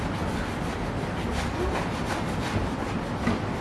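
Microfibre cloth rubbing a fine cutting compound (blemish remover) over a car's painted panel in repeated back-and-forth polishing strokes, a few soft strokes a second.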